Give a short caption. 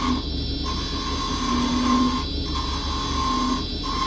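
Wood lathe running while a carbide-tipped chisel makes light cuts on a spinning beech blank.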